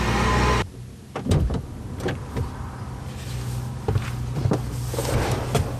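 A steady background cuts off abruptly after about a second, then a sharp click, followed by a few soft knocks and rustles as a person climbs into a car's driver's seat through the open door and settles in.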